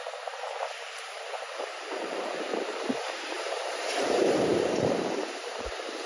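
Sea waves breaking and washing over a rocky shore: a steady rush of surf that swells a little over halfway through.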